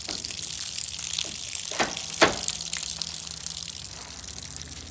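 Large knife blade chopping through an orange target: two sharp chops about half a second apart, around two seconds in.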